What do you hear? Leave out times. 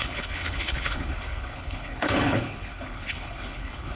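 Small clicks and clinks of wire terminals and parts being handled as an old wiring harness is unhooked from an alternator's terminal studs.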